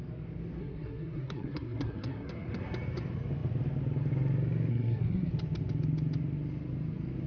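Road traffic: a motor vehicle's engine hum swelling as it passes, loudest around the middle, then easing off. Two short runs of quick sharp ticks, about four a second, sound over it, one early and one after the middle.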